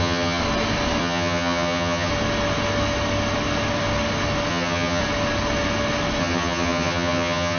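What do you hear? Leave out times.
Ultrasonic tank with immersion transducers running: a steady hiss from the driven water with a low hum and a faint steady whine.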